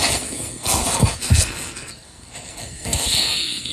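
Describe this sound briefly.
Fingers rubbing and scratching across the fabric top cover of a foam shoe insole and squeezing its foam edge, a soft scratchy handling noise.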